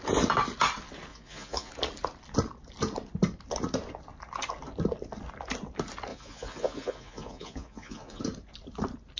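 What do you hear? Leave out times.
A person eating boiled chicken and noodles: irregular wet chewing and smacking sounds throughout.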